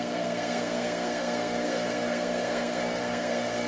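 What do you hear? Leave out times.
Harbor Freight 6-inch bench grinder switching on and running with a steady motor hum.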